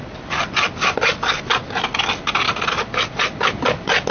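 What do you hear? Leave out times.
Plastic spoon scraping the inside of a plastic bowl in quick, repeated short strokes, scraping out the last of the chocolate frosting.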